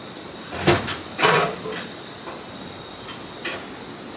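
A few sharp knocks and clicks from hand tools and metal parts being handled, with a short scraping rustle about one and a half seconds in and lighter clicks near the end.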